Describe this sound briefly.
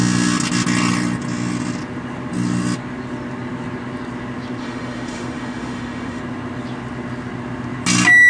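Danby microwave oven running with a steady hum while the metal pan scrubber inside sparks and arcs in bursts.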